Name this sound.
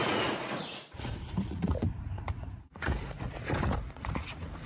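box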